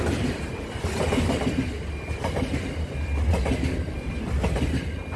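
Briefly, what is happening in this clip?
Container wagons of a long intermodal freight train passing close by at speed.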